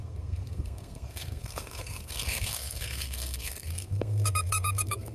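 Squeaky dog toy squeezed in a quick run of about eight short squeaks, about four seconds in.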